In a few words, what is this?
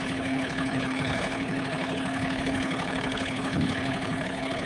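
tractor engine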